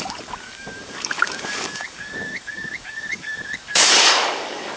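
A quick series of short, high whistled bird calls, each note ending in an upward flick, then one loud shotgun shot about four seconds in that rings away over about a second.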